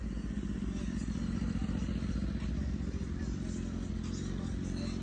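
Sport motorcycle engine running steadily with a low, rapidly pulsing sound.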